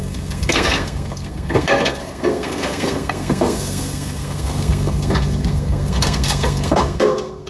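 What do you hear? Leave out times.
A 1973 Diamond Reo dump truck's gas engine runs steadily while the raised bed tips out a load of dirt.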